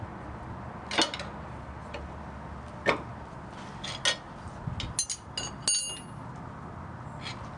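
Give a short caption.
Hand tools clinking and tapping on a Jeep Wrangler JK's lower shock mount as a TeraFlex shock is worked into a bracket it won't fully seat in: irregular sharp metal clicks.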